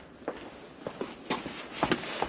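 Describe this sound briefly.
Footsteps walking along a hard corridor floor: a run of short, uneven steps.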